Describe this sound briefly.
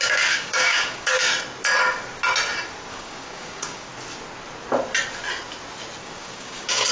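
A metal spoon scrapes and clinks against the pressure-cooker pot and the steel kadai as cooked goat trotters are scooped out into the masala.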